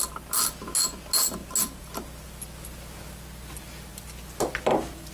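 Socket ratchet clicking in short strokes, about five clicks in the first two seconds, as it unscrews the sight glass retainer on a refrigerant charging manifold. A couple of light knocks follow near the end.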